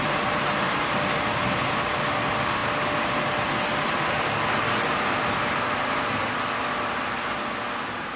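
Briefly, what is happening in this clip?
R142 New York City subway train running on elevated track: a loud, steady rumble of steel wheels on rail.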